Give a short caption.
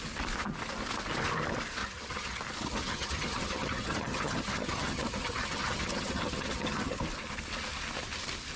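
Mountain bike riding down a wet dirt singletrack: tyres rolling over the dirt and the bike rattling, with frequent sharp knocks over bumps, over a steady rushing noise.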